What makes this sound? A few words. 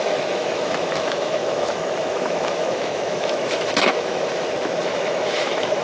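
boiling pot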